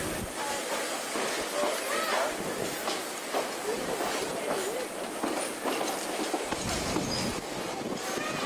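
Vintage railway carriage rolling slowly, heard from its open end platform: steady wheel and track noise with occasional clicks over the rail joints.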